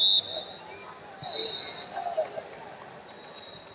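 Referee's whistle blasts over the murmur of an arena crowd: one short, loud blast a moment in, then two longer, softer ones a second or two apart, sounding a stoppage in the wrestling.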